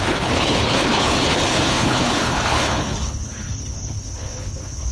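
Rustling and crackling of bunches of areca nuts on their stalks being handled and moved, loudest over the first three seconds and then dying down.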